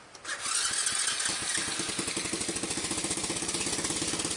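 110cc semi-automatic Chinese single-cylinder engine starting up about half a second in, running unevenly for a second or so, then settling into a steady idle through a hollowed-out exhaust pipe.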